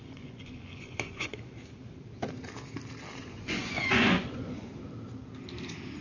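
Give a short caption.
Plastic shrink-wrap being torn and peeled off a Blu-ray steelbook case.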